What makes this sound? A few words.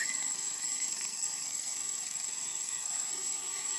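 ambience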